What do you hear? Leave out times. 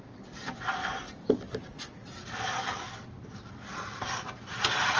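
Metal DVR case being turned and slid by hand on a wooden tabletop.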